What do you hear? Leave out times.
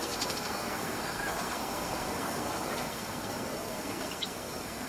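Goldfinches chirping: short, high twittering calls at irregular intervals, over a steady low background noise.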